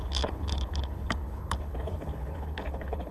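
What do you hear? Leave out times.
A bicycle rolling over a block-paved cycle path: a steady rumble from the tyres with frequent rattling clicks from the bike, heard from a camera mounted on it.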